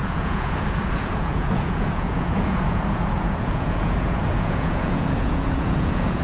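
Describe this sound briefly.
Steady low rumble of a boat on its trailer being towed over rough pavement, heard from the boat's deck.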